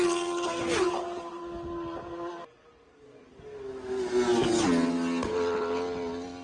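Two Superbike-class racing motorcycles pass at racing speed one after the other. Each engine note drops sharply in pitch as the bike goes by, then holds a high, steady note as it pulls away. The first pass cuts off suddenly near two and a half seconds in; the second goes by about four and a half seconds in and fades toward the end.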